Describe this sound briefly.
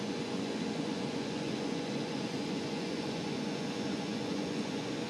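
Cabin noise inside a Boeing 737 airliner on approach: the steady drone of the jet engines and rushing airflow.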